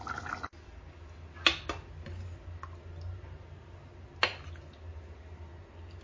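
Chicken and vegetable stew being dished up: soft wet scooping sounds and a few sharp clinks of a serving utensil against crockery. Two clinks come close together about one and a half seconds in and one about four and a half seconds in, over a low steady hum.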